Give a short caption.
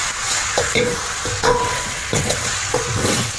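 Onions and chillies sizzling in hot oil in a large wok, with a few light clicks.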